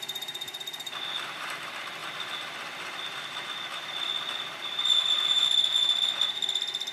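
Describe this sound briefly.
An end mill in a vertical milling machine cutting quarter-inch steel plate: a steady grinding cut with a high-pitched squeal.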